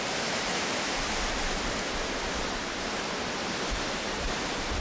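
Wind rushing steadily through forest trees, with a few low thumps of wind buffeting the microphone near the end.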